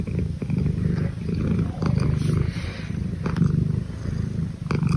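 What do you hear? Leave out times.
Orange tabby cat purring while being stroked: a quiet, low rumble that swells and fades with each breath.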